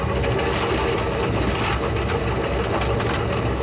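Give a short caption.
Running noise of the Thunderbird limited express electric multiple unit heard inside the carriage, sped up so that it becomes a dense, fast-flickering hiss.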